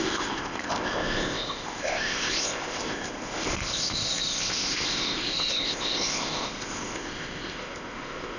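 Fly line swishing and zipping through the rod guides during a fly cast, with a sharp click about three and a half seconds in, over the steady rush of a stream. The swishing stops about six and a half seconds in, leaving only the water.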